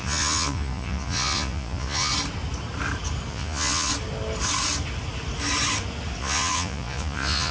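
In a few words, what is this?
file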